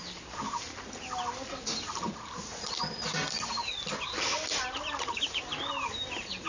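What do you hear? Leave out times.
Chickens clucking in the background with small birds chirping, over close eating sounds: chewing and mouth smacks.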